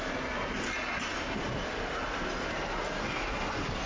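Steady rumble of a wheeled suitcase rolling over a hard tiled floor, over the general noise of a busy hall.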